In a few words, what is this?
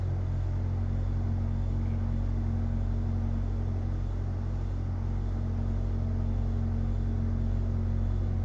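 engine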